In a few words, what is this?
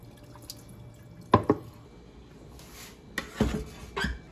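water tap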